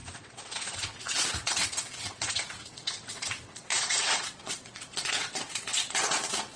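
A foil trading-card pack crinkling in the hands and being torn open, an irregular run of crinkles and rips.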